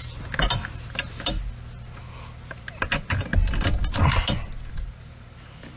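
Metal hand tools clinking: a 12 mm socket on an extension and a longer ratchet handle being fitted together and onto a tight nut, a few separate clicks and then a quick run of ratchet clicks and tool rattle about halfway through.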